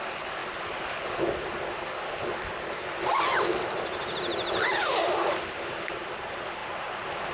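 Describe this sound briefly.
Outdoor nature ambience.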